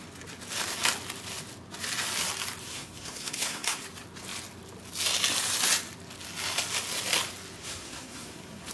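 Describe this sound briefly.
Plastic cling film crinkling and rustling in irregular bursts as it is peeled off a ball of cookie dough.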